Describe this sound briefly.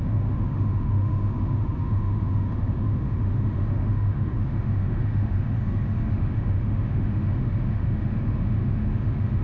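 Steady cabin noise of an Airbus A350-900 descending, heard from a window seat beside the wing: a deep, even rumble of airflow and the Rolls-Royce Trent XWB engines.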